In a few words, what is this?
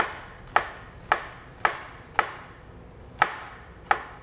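knife chopping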